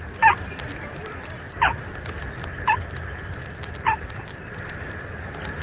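Nursing puppies squeaking: four short, high whimpers, each dropping in pitch, about a second apart, over a faint steady hum.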